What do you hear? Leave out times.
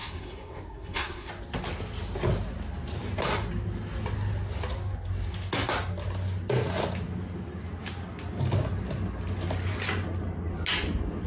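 Irregular sharp clicks and knocks as the parts and packing of a boxed bike are handled and pulled apart, a dozen or so hits at uneven intervals, over a low steady hum.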